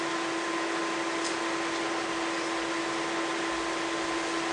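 Steady room tone in a small room: a constant hum over an even hiss, with no speech.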